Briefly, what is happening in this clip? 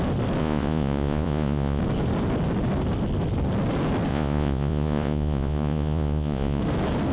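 Wind buffeting a microphone outdoors: a loud, steady rumbling noise with no distinct events.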